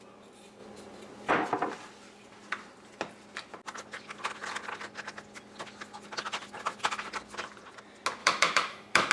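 A metal spoon stirring and scraping sour cream and horseradish in a plastic container, a run of quick clicks that grows busier near the end. One sharp knock about one and a half seconds in, from the glass Worcestershire bottle set down on the tile counter, is the loudest sound.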